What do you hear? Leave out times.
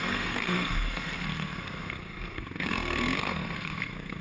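Off-road dirt bike engine revving up and down over and over as it rides a rough dirt trail.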